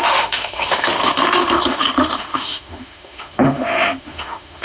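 Nitrogen-infused cola pouring from a can into a small glass for about two and a half seconds, then a single knock on the table about three and a half seconds in.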